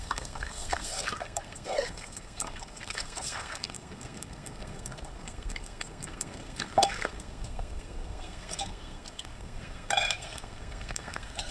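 Water splashing and trickling as something is rinsed by hand in the shallows at a lake's edge, with scattered sharp clicks throughout.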